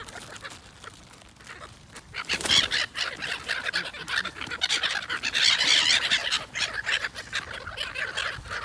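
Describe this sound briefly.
A flock of park birds squabbling over food, mainly black-headed gulls with mallards and pigeons, giving a continuous run of short, harsh calls.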